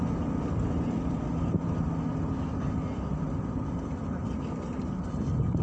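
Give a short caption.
Steady engine hum and road noise of a car driving along, heard from inside the cabin.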